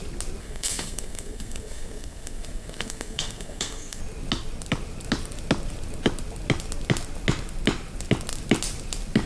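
Wood campfire crackling: sharp snaps and pops, sparse at first, then coming about twice a second.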